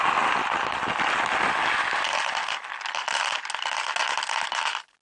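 Plastic bag of Friskies dry cat food crinkling as it is handled and tipped, then kibble pouring into a plastic bowl as a quick patter of small clicks that stops about four and a half seconds in. It is the feeding sound the cat knows and comes to.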